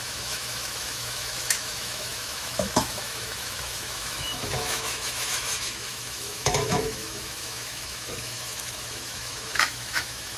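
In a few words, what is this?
frying meat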